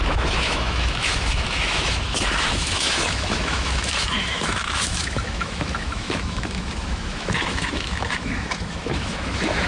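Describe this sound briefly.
Footsteps crunching on shingle pebbles, many short sharp crunches, over wind on the microphone and small waves washing on the shore.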